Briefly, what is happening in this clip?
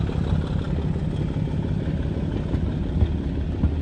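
A train running along the track.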